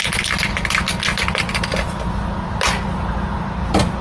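Aerosol spray paint can being shaken, its mixing ball rattling rapidly inside for about two seconds, then stopping; a single sharp click follows about a second later and another near the end.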